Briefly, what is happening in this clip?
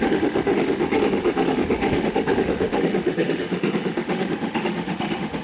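LMS Stanier 8F 2-8-0 steam locomotive No. 48151 working hard up a climb with a passenger train: a steady, fast run of exhaust beats over the rumble of the train.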